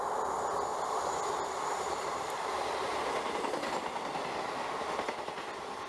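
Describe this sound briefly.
Indian Railways passenger coaches passing at speed on the near track: a loud, steady rumble of wheels running on the rails.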